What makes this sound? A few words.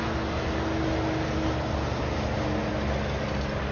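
truck engine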